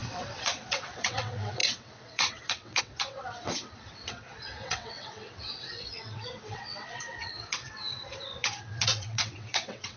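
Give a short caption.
Spoons and forks clicking and scraping on plates.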